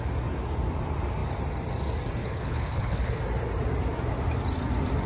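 Outdoor ambience: a steady low rumble and a steady high hiss, with a bird giving a series of short, faint chirps from about two seconds in until about five and a half seconds.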